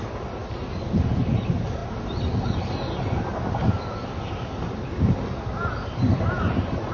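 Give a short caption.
Open-air park ambience with birds calling now and then, short arched calls in little runs of two or three.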